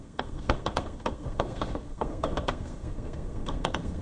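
Chalk writing on a blackboard: a string of quick, irregular taps and short scratches as letters are written.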